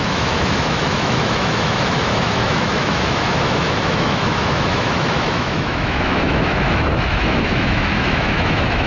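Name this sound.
river rapids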